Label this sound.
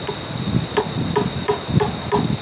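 hammer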